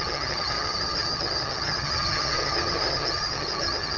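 Traxxas Rustler VXL's Velineon brushless electric motor running with a steady high whine as the truck spins donuts, its short-course tyres churning through sand.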